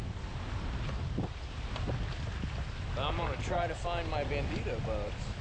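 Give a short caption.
Strong wind buffeting the camera microphone, a steady low rumble throughout, with choppy wind-driven waves slapping around the kayak.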